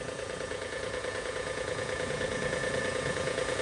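Portable washer pump on a hand trolley, running steadily while it feeds a hose for washing the road: a constant mechanical hum with a higher whine, slowly getting louder.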